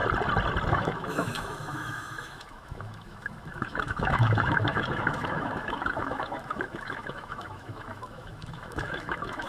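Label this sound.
scuba regulator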